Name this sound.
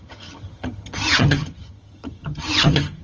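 brad nailer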